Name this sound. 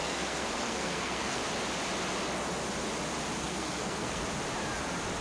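rain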